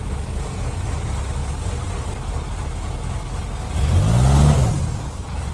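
Rice combine harvester's diesel engine running steadily, revving up and back down once about four seconds in.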